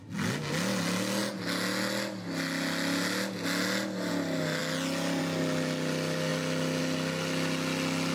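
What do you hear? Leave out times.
Rat rod's V8 revving hard through a burnout, its rear tyres spinning on the asphalt.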